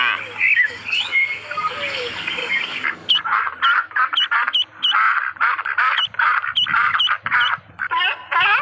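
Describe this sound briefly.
Animal calls.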